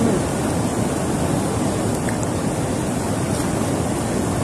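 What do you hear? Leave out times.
Fast-flowing river water rushing over rapids: a steady, unbroken rush of white water.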